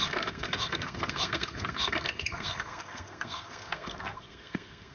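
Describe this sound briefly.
Old petrol stationary engine being turned over by its hand starting handle.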